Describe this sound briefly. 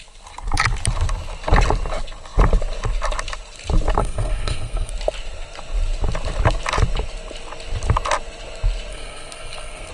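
Underwater camera audio: muffled knocks and thumps against the waterproof housing with water rushing past, coming irregularly and thickest in the first two-thirds, over a faint steady hum.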